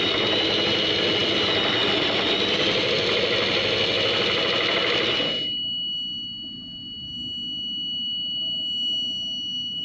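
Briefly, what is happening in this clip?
Vibratory stress relief exciter motor clamped to a metal plate, running and shaking the plate with a loud, harsh buzz whose pitch wavers slightly up and down.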